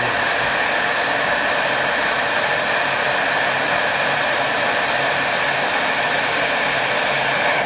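Handheld hair dryer blowing steadily, a rush of air with a steady whine over it, drying wet watercolour paint. It is switched off near the end, followed by a single sharp knock.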